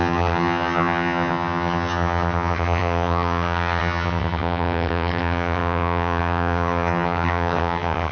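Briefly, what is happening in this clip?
Steady rumble of vehicle traffic, with a low engine hum under it, slowly swelling and easing.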